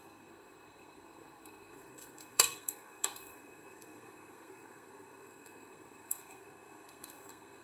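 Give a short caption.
Chopsticks and a metal ladle clinking against a soup pot as the soup is stirred: a handful of scattered sharp clinks.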